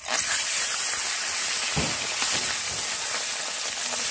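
Catla fish heads going into hot mustard oil in a kadai: a sudden loud sizzle breaks out about a third of half a second in and carries on as steady, hissing frying. A short knock sounds about one and a half seconds in.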